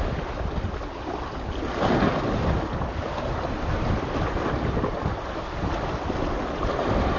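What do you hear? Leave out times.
Sea waves washing, with wind gusting on the microphone.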